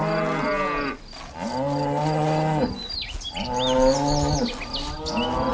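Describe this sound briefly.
Cattle mooing.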